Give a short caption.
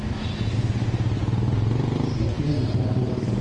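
Steady city street traffic: vehicle engines, motorcycles among them, running and passing without a break.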